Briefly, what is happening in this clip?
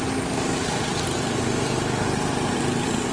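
Volvo EC210B LC crawler excavator's diesel engine running steadily as it digs in wet mud.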